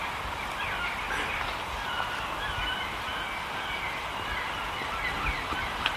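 Scattered short bird calls over a faint outdoor hiss. A low rumble rises near the end.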